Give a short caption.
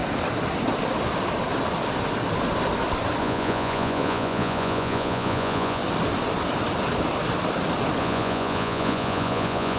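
Steady rush and splash of a small creek's riffle pouring into a pool, close by.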